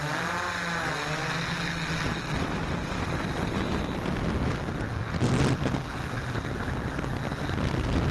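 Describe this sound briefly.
S650 hexacopter's six electric motors and propellers whining, heard from the onboard camera.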